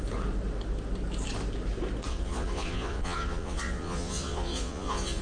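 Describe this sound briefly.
Close-miked eating of ripe jackfruit: the soft yellow bulbs pulled apart by fingers and chewed, with many small wet clicks and smacks of the mouth. A steady low hum lies underneath.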